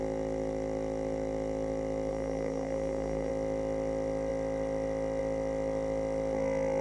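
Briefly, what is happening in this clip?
Small electric air pump switching on abruptly and running with a steady hum as it inflates a balloon.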